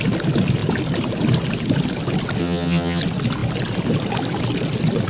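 A steady, watery bubbling noise with many small crackles running through it.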